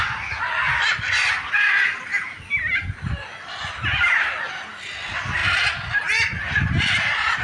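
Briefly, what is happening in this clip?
A chorus of many birds in aviary enclosures, calling and squawking at once with short, harsh, honk-like calls. It goes on without a break, with scattered low rumbles now and then.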